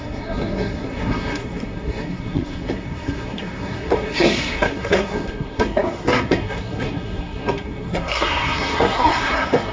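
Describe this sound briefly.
Passenger train moving off, with a steady rumble and the wheels clicking over rail joints and points.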